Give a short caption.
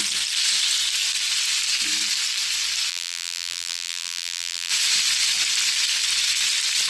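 Chopped onions and garlic sizzling in oil in a metal frying pan. The sizzle swells and dips.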